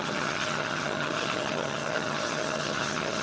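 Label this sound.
jet engine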